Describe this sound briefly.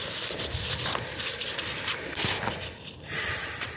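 Handling noise from the hand-held camera: rustling and rubbing.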